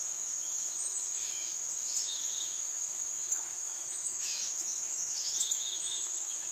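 Steady high chirring of crickets, with a few brief chirps over it.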